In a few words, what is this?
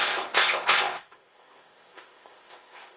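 cordless drill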